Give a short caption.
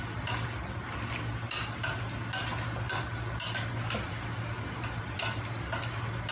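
A spatula clacking against the sides of a stainless-steel pot as chopped pork and intestines are stirred and sautéed: about a dozen sharp, irregular clicks over a steady low hum.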